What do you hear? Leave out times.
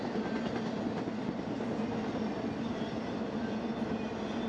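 BNSF intermodal freight train's loaded container and trailer cars rolling past: a steady, unbroken rumble of steel wheels on the rails.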